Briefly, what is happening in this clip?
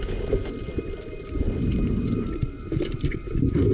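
Muffled underwater sound: a low rumble of moving water with scattered knocks and clicks.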